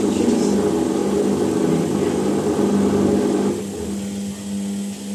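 Samsung front-loading washing machine running, its drum turning to distribute the laundry before the spin, with a steady motor hum; the drum noise drops away about three and a half seconds in.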